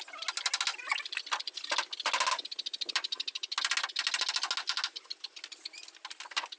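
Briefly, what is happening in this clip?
Hammer blows nailing a teak back panel onto a wooden wardrobe: quick runs of sharp wooden knocks with short pauses between.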